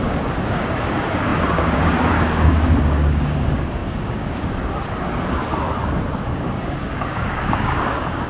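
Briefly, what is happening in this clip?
Steady road traffic, cars passing one after another.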